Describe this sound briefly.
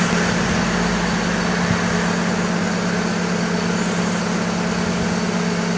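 A steady low mechanical hum over a faint hiss, like an engine or machine running at idle.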